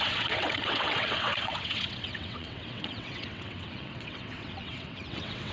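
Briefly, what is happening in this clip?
Water splashing and dripping as a gill net is hauled up over the side of a small boat.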